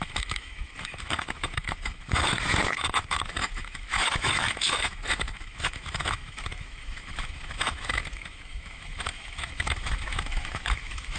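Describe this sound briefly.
Mountain bike descending a dirt singletrack at speed, recorded from a camera on the rider.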